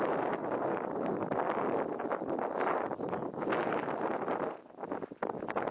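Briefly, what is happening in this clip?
Wind buffeting the camera microphone in loud, gusty rushes, dropping out briefly a few times.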